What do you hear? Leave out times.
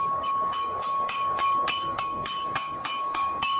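Blacksmith's hammer striking a red-hot iron bar on an anvil in rapid, regular blows, each with the anvil's ringing tone, sped up to double speed.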